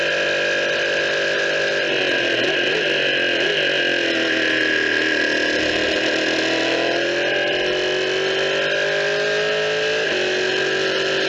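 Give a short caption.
Ligier JS P320 LMP3 prototype's Nissan V8 at full throttle, heard from the cockpit.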